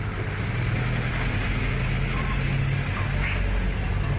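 Dog licking an ice lolly, with a couple of short wet smacks about three seconds in, over a steady low hum and a rush of background noise that swells in the middle.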